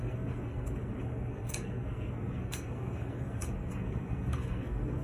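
Small scissors snipping into denim jeans: a series of sharp clicks, roughly one a second, over a low steady hum.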